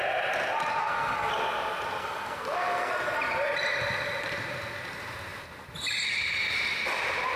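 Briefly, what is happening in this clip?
Players shouting and calling to each other during an indoor football game, echoing in a large sports hall, with several sharp thuds of the ball being kicked and bouncing on the wooden floor.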